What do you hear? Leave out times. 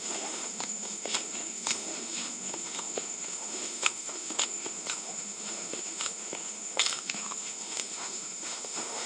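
Close-up eating sounds of a man chewing a jalangkote, a fried filled pastry: irregular wet lip smacks and mouth clicks, coming in quick clusters at times.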